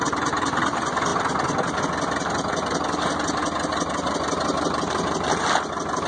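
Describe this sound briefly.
Caterpillar RD4 crawler bulldozer engine idling steadily.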